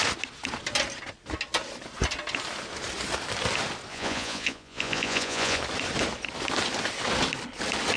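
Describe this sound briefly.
Camping gear being handled: clothing and gear rustling, with irregular knocks and clatters as a storage box is worked over and a small portable gas heater is lifted and set down.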